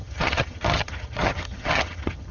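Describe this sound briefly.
Ear pick scraping and scratching inside the silicone ears of a binaural microphone, as gentle ASMR ear cleaning.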